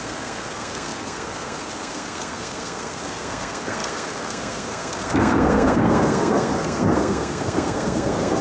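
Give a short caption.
Steady heavy rain.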